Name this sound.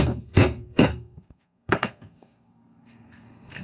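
oyster shucking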